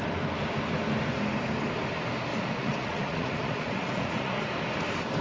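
Steady road noise heard inside a Honda Vezel Hybrid driving on a paved road: tyre rumble and drivetrain hum, even throughout.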